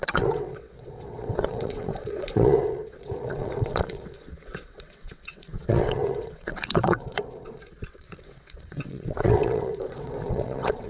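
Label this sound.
water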